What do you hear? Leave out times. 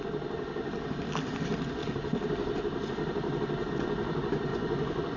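Homemade screw-cone log splitter running: the belt drive and 3 kW electric motor hum steadily while the spinning threaded cone bores into logs.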